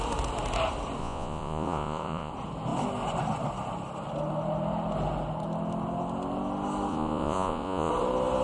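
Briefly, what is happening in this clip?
BMW E92 M3's V8 engine at speed on track.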